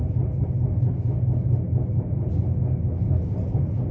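Nuriro electric multiple-unit passenger train running, heard from inside the carriage: a steady low rumble with a few faint clicks, as the train approaches a station stop.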